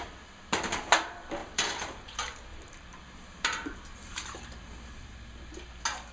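Metal ladle clinking and scraping against the inside of a stainless steel stockpot and a plastic funnel while hot apple juice is ladled into a glass quart jar: about a dozen separate clinks over a steady low hum.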